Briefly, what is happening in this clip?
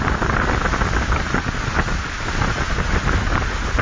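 Wind buffeting the microphone: a steady low rush with scattered rustling crackles.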